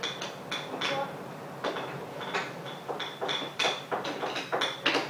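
Small hard game tiles clicking and clacking against each other and the wooden floor as they are handled and set down. The clicks are irregular, a dozen or so, some with a short bright ring.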